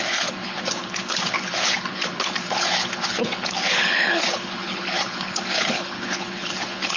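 Two Dobermans biting and chewing watermelon slices held out by hand: a run of wet crunching and smacking clicks, with a sharper crunch about three seconds in.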